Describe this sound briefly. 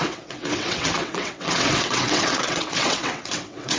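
Crunching and chewing of paper-thin, airy hummus crisps.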